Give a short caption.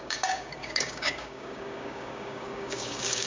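A few clinks of stainless pots and pans.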